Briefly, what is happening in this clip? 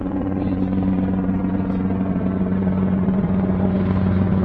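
Patrol helicopter flying overhead.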